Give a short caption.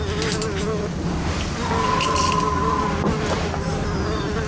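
A flying insect buzzing near the microphone, its pitch wavering.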